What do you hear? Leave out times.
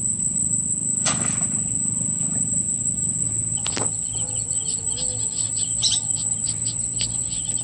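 Insects drone steadily at a high pitch over a low rumble of outdoor background noise, with a couple of sharp clicks.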